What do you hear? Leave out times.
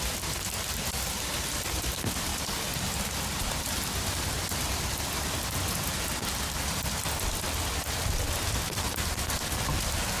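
Steady rain falling in a leafy forest, with scattered sharp taps of single drops landing.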